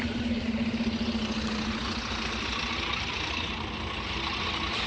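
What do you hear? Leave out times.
Bus engine idling.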